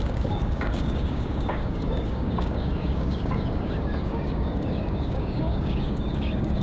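Outdoor park ambience: a steady low rumble, with small birds chirping and a few sharp taps scattered through.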